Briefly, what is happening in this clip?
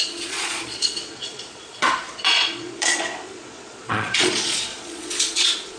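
Dishes and cutlery clattering: irregular clinks and knocks.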